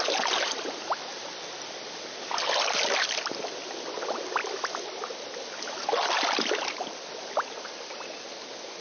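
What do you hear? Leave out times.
Slow wading steps in tall rubber hip waders through shallow stream water.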